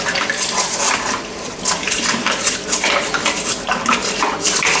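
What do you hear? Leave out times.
Hard plastic toy parts being washed by hand in a ceramic sink of soapy water: water sloshing and splashing, with irregular clatters and knocks of plastic against plastic and the sink.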